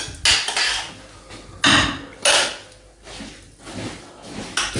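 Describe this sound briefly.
A spoon scraping and knocking against a pan and plates as freshly made risotto is dished out: a run of short clinks and scrapes.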